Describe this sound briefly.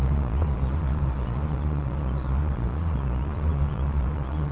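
Steady low rumble with faint, short high peeps from ducklings several times.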